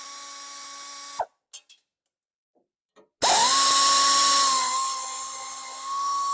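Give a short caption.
Handheld power tool with a 10 mm socket spinning out engine shroud bolts.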